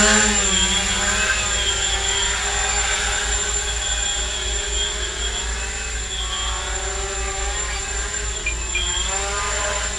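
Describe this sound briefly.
Micro quadcopter's brushless motors (RC Tiger 1306) and 6x2 carbon-fibre props buzzing in flight, the pitch wavering up and down as the throttle changes.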